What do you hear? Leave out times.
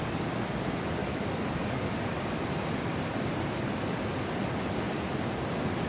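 The Tinau river in flood: a steady rush of fast, churning muddy floodwater.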